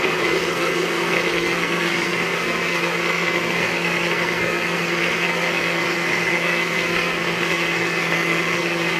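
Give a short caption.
Countertop blender motor running steadily as it blends a creamy soursop smoothie thinned with water.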